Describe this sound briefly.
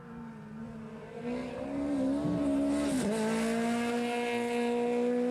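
Rally car engines at full throttle, one car after another, the engine note climbing and dropping with each gear change as they pass at speed.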